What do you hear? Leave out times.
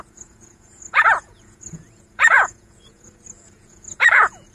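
Grey francolin (teetar) calling: a few single sharp notes.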